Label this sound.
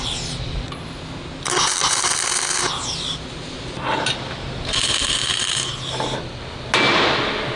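MIG welder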